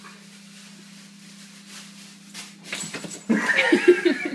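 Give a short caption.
Dog barking.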